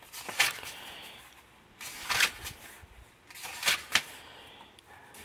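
Pages of a paperback book being turned and flipped by hand: a light papery rustle with several sharp page flicks.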